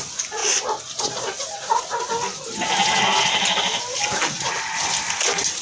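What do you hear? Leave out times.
A flock of brown laying hens clucking and calling in their house.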